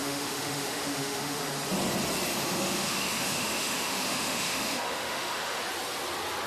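Jet engine noise on an aircraft carrier's flight deck, from an F/A-18 strike fighter on the steam catapult: a steady rushing noise with a thin high whine. Before it, a steady low hum with several held tones; the sound changes abruptly about one and a half seconds in and again about four and a half seconds in.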